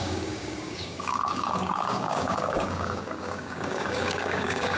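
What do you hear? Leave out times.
Milk poured into an aluminium pot on a gas stove.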